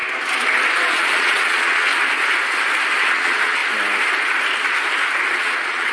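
Snooker audience applauding a well-judged safety shot that left the cue ball tight against a red on the cushion. The clapping starts suddenly, holds steady, and begins to die away near the end.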